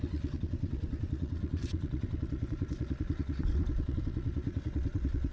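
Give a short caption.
Dirt bike engine under way.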